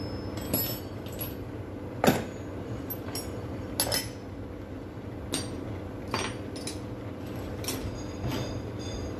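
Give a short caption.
Metal hand tools being picked up and set down on a workbench.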